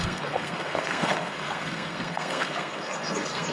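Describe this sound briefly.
Shallow river current running and lapping around a wader's legs.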